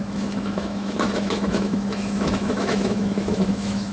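Cardboard flaps of a reel box being opened and handled, giving scattered light taps and rustles over a steady low hum.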